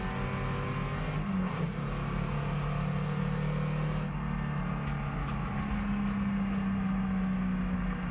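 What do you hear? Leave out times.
Hot rod engine running loud and steady from inside the car's cabin while driving, its pitch dipping and shifting a few times.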